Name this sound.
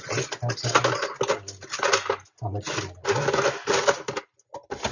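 ice cubes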